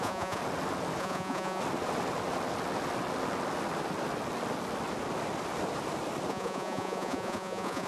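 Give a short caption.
Steady rush of airflow over a microlight trike's wing-mounted camera, with the trike's engine droning underneath.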